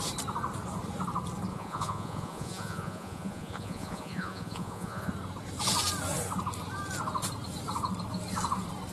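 A bird repeating a short trilled call, a little more than once a second. There are brief rustling noises at the start and again about five and a half seconds in.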